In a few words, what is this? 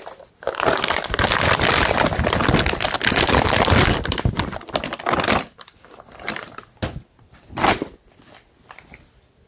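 plastic bag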